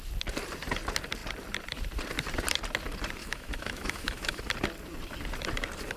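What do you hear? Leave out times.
Mountain bike descending a dirt trail at speed: tyres rolling over dirt and roots with the chain and frame rattling and clattering over bumps, and wind rumbling on the camera microphone.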